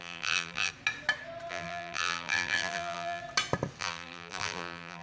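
A metal spoon scraping and knocking against a steel bowl while mashing boiled potatoes, in irregular clinks and scrapes.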